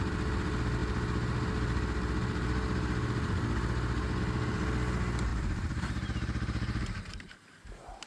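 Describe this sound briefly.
Yamaha four-stroke snowmobile engines idling steadily.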